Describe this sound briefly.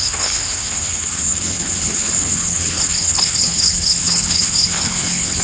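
A chorus of insects chirring steadily, with a fast pulsing trill over a continuous high buzz, and scattered soft footsteps on a trail, over a low rumble.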